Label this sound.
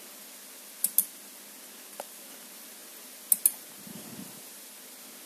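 computer mouse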